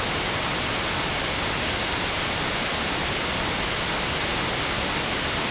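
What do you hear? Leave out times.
A single high-pitched sine-wave test tone at 10,981 Hz, held steady in pitch and level: a speaker test and speaker-cleaning tone.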